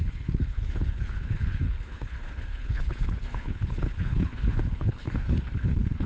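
Mountain bike descending a dirt singletrack at speed: wind buffeting the bike-mounted camera's microphone, with a steady run of clicks and knocks as the bike and tyres rattle over the rough trail.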